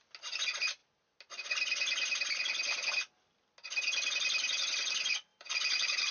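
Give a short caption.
Hand file drawn in long strokes across a cast aluminium motorcycle top triple clamp, filing its surface flat: a short stroke.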